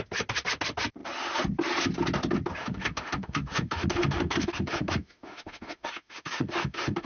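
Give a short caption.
Steel putty knife scraping across a wooden dresser top as it spreads and smooths white putty, in many short strokes one after another.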